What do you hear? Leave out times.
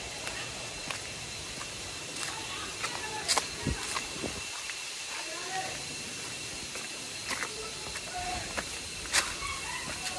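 Steady rushing of river water, with wind buffeting the microphone and a few sharp clicks.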